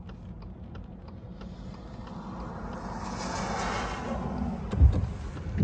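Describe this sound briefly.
A vehicle passing on a wet road outside the car.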